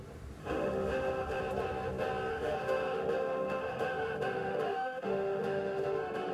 Soundscapes > Nature
bovisand beach, Plymouth
capturing the waves and the rain at Bovisand beach in Plymouth
rain, sea, waves, beach, field-recording, water